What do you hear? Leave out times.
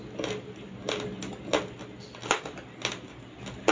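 Raw, uncooked white rice being chewed, a dense crackle of sharp crunches as the hard grains break between the teeth.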